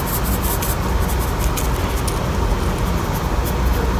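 A seasoning shaker shaken over pieces of fish: faint, scattered soft ticks of grains and shaker, thickest in the first two seconds or so.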